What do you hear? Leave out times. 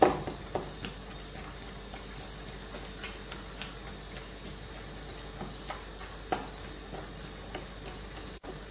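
Wooden spatula mashing and stirring cooked tapioca with grated coconut in a steel pot: scattered soft knocks and scrapes against the pot.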